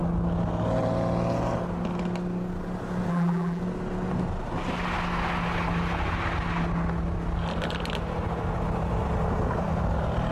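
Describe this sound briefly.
Supercar engine running under way, its note mostly steady with a few short rises in pitch.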